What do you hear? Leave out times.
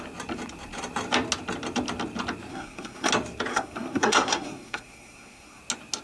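Aluminium tailgate-ladder brackets and steel hitch pins being handled and worked by hand, giving an irregular run of sharp metallic clicks, clacks and rattles with short pauses between them.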